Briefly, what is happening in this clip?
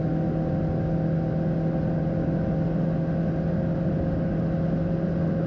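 Proton Savvy's 1.2-litre four-cylinder engine running at about 5,000 rpm in fifth gear at high speed, heard from inside the cabin. It is a steady drone, its pitch creeping slowly upward, over road and wind noise.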